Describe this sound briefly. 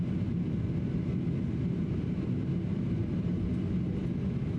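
Cabin noise inside a Boeing 737-800 as it taxis, its CFM56-7B engines at low taxi thrust: a steady low rumble that holds even throughout.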